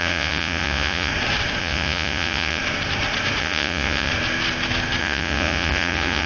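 Kawasaki Brute Force ATV riding slowly over a rough dirt trail, its engine a steady low drone under the noise of the machine on the rocks. A couple of louder knocks come near the end.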